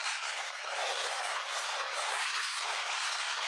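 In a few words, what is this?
scooter ride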